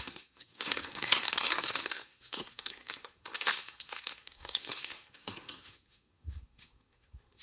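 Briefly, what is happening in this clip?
Sticky slime squeezed and stretched by hand, making small wet clicks and pops.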